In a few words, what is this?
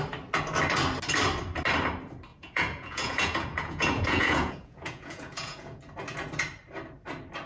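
bolts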